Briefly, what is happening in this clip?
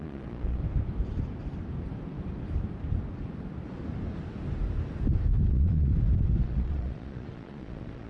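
Wind buffeting an action camera's microphone: a low rumble that comes and goes in gusts.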